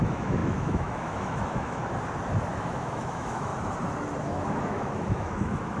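Wind rumbling and buffeting on the camera microphone over the open-air ambience of a grass soccer field.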